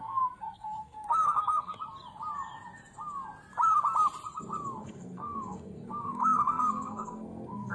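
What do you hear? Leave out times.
Zebra dove (perkutut) cooing: quick runs of short, rippling coos, repeated in bursts with brief pauses between them.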